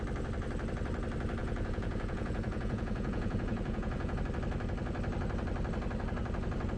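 Motorboat engine running steadily, with a fast, even chugging beat.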